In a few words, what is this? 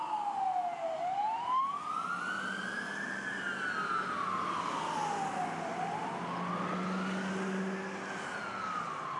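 siren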